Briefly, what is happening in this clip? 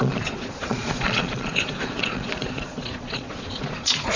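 Close-miked chewing of a mouthful of breaded chicken patty with sausage and cheese: soft irregular crunches and wet mouth clicks.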